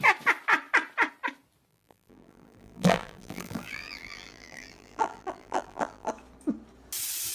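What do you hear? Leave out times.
A series of short, rapid sounds.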